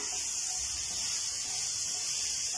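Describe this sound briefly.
Diced chicken, onion and tomato sizzling in a nonstick frying pan over high heat as a wooden spatula stirs them, a steady hiss with a few light knocks of the spatula on the pan.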